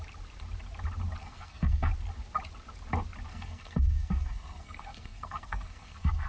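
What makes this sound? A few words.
kayak paddle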